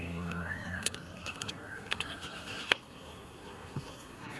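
Birds calling outdoors, with whistled notes that rise and then hold, over a low steady hum that stops about half a second in. A few sharp clicks and knocks sound through it, with a cluster of soft knocks near the end.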